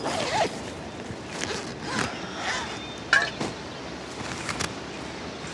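Tent door zipper being pulled open in several short strokes, with nylon tent fabric rustling.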